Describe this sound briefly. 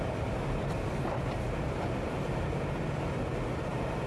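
Car cabin noise while driving on snow-covered roads: the engine and tyres make a steady low rumble.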